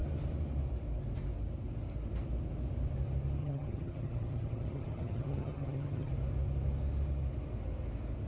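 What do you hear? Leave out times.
Inside a Volvo B9TL Enviro 400 double-decker bus under way: a steady low drone from its Volvo D9B six-cylinder diesel together with road and wind noise, the engine note swelling and easing a few times.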